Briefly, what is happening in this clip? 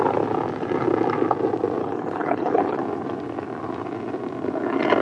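Saturn IB rocket's clustered first-stage engines at liftoff: a rough, crackling rumble that swells and eases as the rocket climbs.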